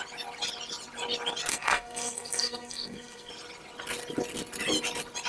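Electric winch power cables being handled: light rustling of the coiled cable and small clicks of its metal terminals against the control box, with two sharp clicks about one and a half seconds in, the second the loudest.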